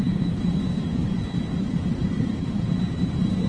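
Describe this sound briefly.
Toy cars rolling along a plastic playset track, giving a steady rumbling whir.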